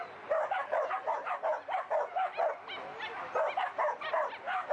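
Dog barking rapidly in short, high yips, about three or four a second, starting about half a second in.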